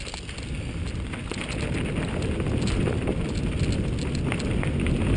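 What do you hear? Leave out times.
Mountain bike riding down a dirt singletrack, heard from a helmet camera: a steady low rush of wind on the microphone, with tyres crunching on dirt and scattered clicks and rattles from the bike.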